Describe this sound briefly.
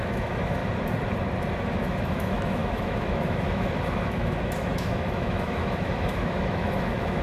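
A steady mechanical rumble with a rushing noise and a faint hum, unchanging throughout.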